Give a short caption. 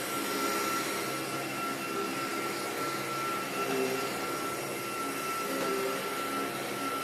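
Vacuum cleaner running steadily: an even rushing noise with a high steady whine over it.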